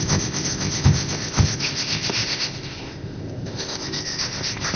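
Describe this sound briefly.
Peeled water yam grated by hand on a perforated plastic grater over a plastic bowl: fast, continuous rasping strokes.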